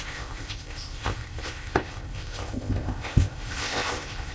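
Bubble wrap and a cardboard doll box being handled: plastic crinkling and rustling with a few sharp clicks and knocks, and a louder crinkle near the end.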